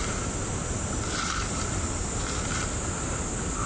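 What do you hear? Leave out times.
A steady, high-pitched chorus of insects that shifts slightly in pitch a couple of times.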